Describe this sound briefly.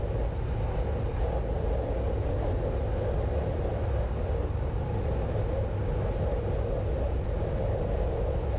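Steady in-cabin road noise of a car cruising at freeway speed.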